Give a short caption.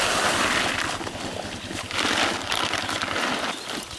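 Quad bike engine idling with a fast, steady low throb.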